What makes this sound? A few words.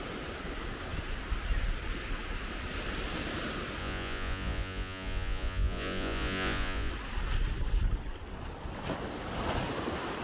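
surf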